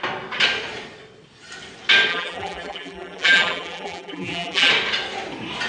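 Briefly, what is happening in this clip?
Weight-stack plates of a cable machine clinking with each rep of a standing cable chest press.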